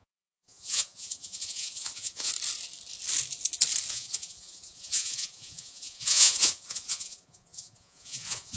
Sound effects > Objects / House appliances
A string of manipulated beads. This sound can be used to recite the rosary or even to go to market, gently waving a bag of beads. * No background noise. * No reverb nor echo. * Clean sound, close range. Recorded with Iphone or Thomann micro t.bone SC 420.